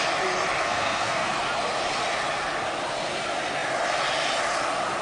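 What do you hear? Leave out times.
Steady roaring hiss of superheated steam venting from a small geyser beside a constantly boiling hot-spring pool.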